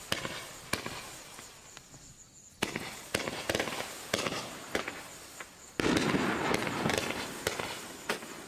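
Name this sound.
fireworks battery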